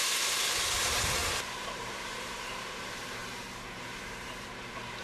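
Water poured into a hot, just-seared enameled cast-iron Dutch oven pot, hissing and sizzling into steam as it deglazes the browned bits on the bottom. The hiss is strongest at first and fades a little, then cuts off abruptly about one and a half seconds in, leaving only a faint steady hum.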